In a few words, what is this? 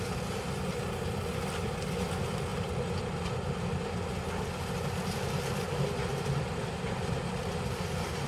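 sugarcane harvester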